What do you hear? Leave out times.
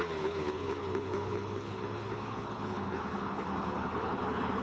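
1996 Suzuki RM250 two-stroke single-cylinder motocross bike with an aftermarket FMF exhaust pipe, being ridden hard. The engine revs rise and fall repeatedly as it accelerates and shifts.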